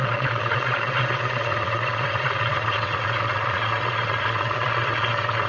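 Small brushed DC motor running steadily, driving a rubber belt that spins the rotor of a homemade generator built from rewound table-fan coils: an even whir over a constant low hum.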